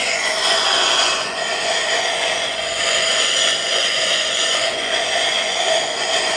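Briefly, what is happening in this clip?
Broad axe blade pressed hard against a treadle-driven water grindstone.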